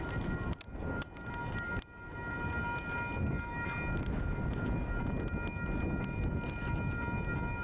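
Grade-crossing warning bell ringing steadily over a low rumble of wind buffeting the microphone, as the tail of a freight train clears the crossing.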